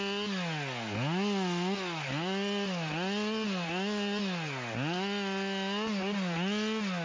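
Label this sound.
chainsaw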